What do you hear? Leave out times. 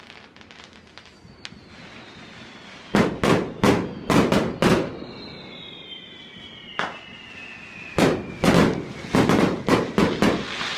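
Fireworks going off.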